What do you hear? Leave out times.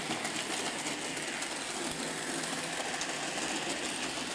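Märklin model trains running on the layout's track: the locomotives' small electric motors and wheels make a steady whirring rattle.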